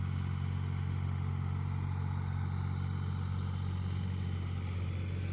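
Farm tractor engine running at a steady speed while it drives a side-mounted mower through grass, a constant low hum with a hiss over it.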